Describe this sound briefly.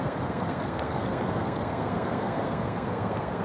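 Steady rain and wind: an even rushing hiss, with small raindrop ticks scattered through it.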